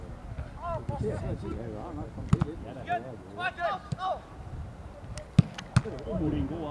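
Footballers shouting short calls to each other across the pitch, with a few sharp thuds of a football being kicked, two of them close together about five seconds in.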